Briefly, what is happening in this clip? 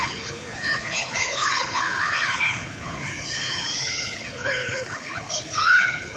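Children's high voices shouting and calling out at play, a string of short, sliding cries.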